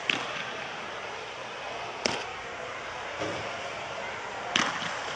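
Softballs smacking into leather gloves during throwing drills: three sharp pops about two seconds apart, each echoing briefly in an indoor facility, with a softer thud between the last two.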